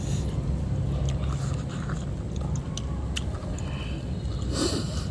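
A person chewing food, with scattered small clicks over a steady low rumble, and a short breathy noise about four and a half seconds in.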